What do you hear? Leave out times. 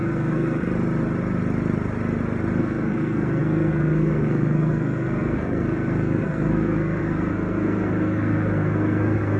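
Walk-behind gas lawn mower engine running steadily while mowing.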